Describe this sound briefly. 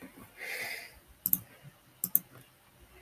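Sharp, separate clicks of a computer mouse and keyboard at a desk, six or seven in all, a couple of them in quick pairs, with quiet gaps between.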